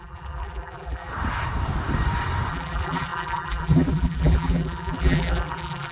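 Airbus A220's Pratt & Whitney geared turbofan engines running at power as the airliner rolls along the runway. A jet roar with a steady whine that grows louder as the aircraft draws near, with low rumbling surges.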